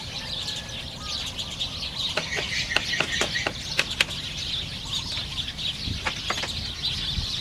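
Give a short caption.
Steady chirping of forest birds.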